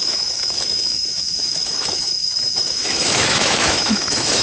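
Outdoor woodland ambience with a steady high insect drone; from about two and a half seconds in, a louder rustling noise sets in over it.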